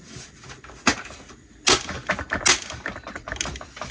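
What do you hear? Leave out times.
Irregular plastic clicks and knocks from an APC Back-UPS 1400's case as it is closed up and handled.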